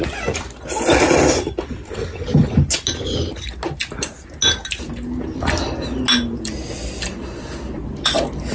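Chopsticks and a metal ladle clinking against ceramic bowls and a metal pan while eating. There are scattered sharp clicks, the loudest about halfway through, and a brief noisy slurp of noodles about a second in.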